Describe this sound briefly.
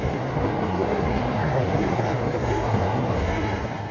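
Subway train running in the underground station.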